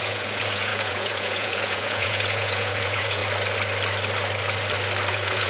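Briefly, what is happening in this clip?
Steady rushing, water-like noise over a low steady hum, starting abruptly and cutting off abruptly.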